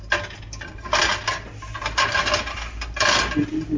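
Stainless steel pot shifted about on an electric coil burner, its base scraping and clinking against the coil in four or so short, irregular bursts.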